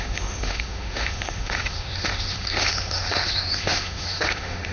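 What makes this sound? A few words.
footsteps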